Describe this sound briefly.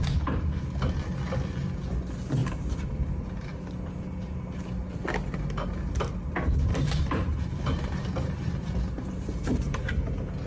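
Chandler & Price platen letterpress running through its print cycle.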